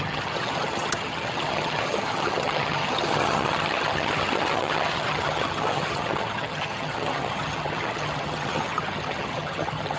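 Choppy sea water lapping and splashing close by in a steady wash, with one short sharp click about a second in.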